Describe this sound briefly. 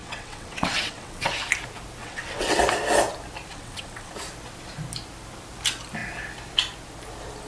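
Close-up eating sounds: slurping and sipping from a paper takeout bowl, with chewing and small clicks of chopsticks and a spoon against the bowl.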